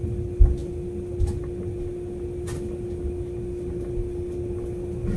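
Steady electrical hum in a small room, with a few faint clicks and knocks, the clearest one near the end.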